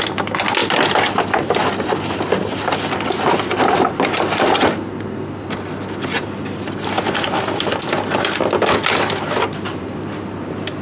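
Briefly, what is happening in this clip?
Hard plastic toy pieces clicking and clattering as they are handled, in quick irregular runs.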